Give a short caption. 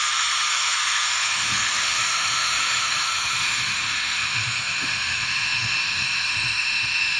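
HO-scale model diesel locomotive's electric motor and gears whining steadily as it pulls a passenger train along the layout, several high tones over a hiss.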